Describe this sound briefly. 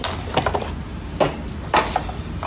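Handling noise: scattered light clicks and knocks of small hard objects.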